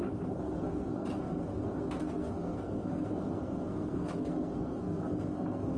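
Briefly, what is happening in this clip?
Hoover VHV680C vented tumble dryer running on a drying cycle: a steady motor and drum hum, with scattered light clicks throughout.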